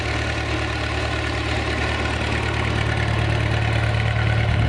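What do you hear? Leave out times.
UTB Universal 651M tractor's four-cylinder diesel engine idling steadily.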